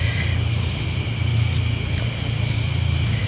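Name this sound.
cricket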